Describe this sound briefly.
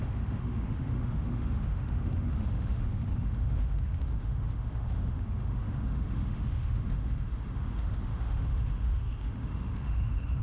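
Wind rumbling on the microphone of a moving bicycle, with road and traffic noise.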